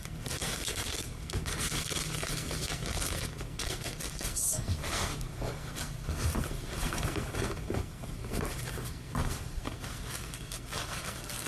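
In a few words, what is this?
plastic bag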